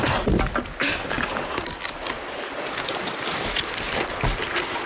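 A tree climber working down a trunk on a rope, with scattered clicks of climbing hardware and scrapes of boots and rope against the bark. One louder thump comes about half a second in.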